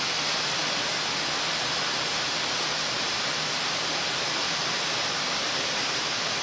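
Steady hiss with a faint low hum, the background noise of a drain inspection camera's recording. A couple of brief clicks come right at the start.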